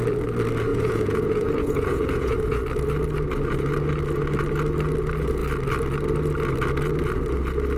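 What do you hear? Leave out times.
Snowmobile engine running continuously while under way.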